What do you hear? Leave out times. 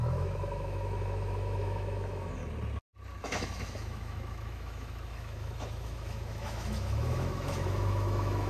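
Diesel engines of a JCB 3DX backhoe loader and tractors working, revving up and down again and again under load.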